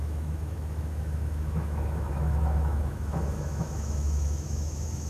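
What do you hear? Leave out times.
Slow, deep ujjayi breathing.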